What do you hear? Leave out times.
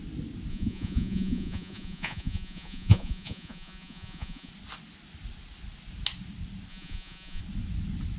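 Three shots from a 12-gauge AK-pattern semi-automatic shotgun (SDS Imports AKSA S4) firing slugs.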